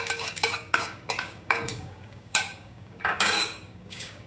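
Washed toor dal being tipped from a steel bowl into an aluminium pressure cooker, the bowl clinking and scraping against the cooker: a quick run of sharp clicks and clatters in the first two seconds, then a few sparser knocks and scrapes.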